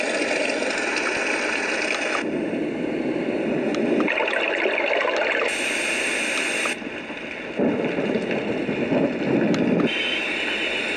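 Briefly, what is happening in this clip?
Homedics SoundSpa clock radio playing its built-in nature sounds through its small speaker.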